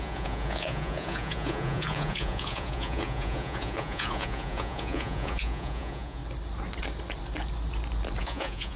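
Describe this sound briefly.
Close-miked chewing and biting on spicy chicken feet, with frequent irregular wet clicks and crunches.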